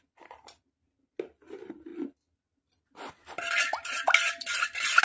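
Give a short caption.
A metal spoon stirs watery liquid briskly in a stainless steel bowl, scraping and clinking against the sides while the bowl rings.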